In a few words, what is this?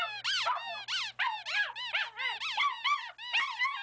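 squeaky toy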